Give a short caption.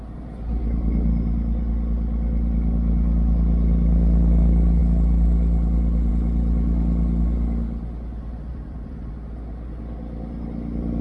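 Straight-piped diesel engine of a Kenworth W900 semi truck pulling under power with a high turbo whistle.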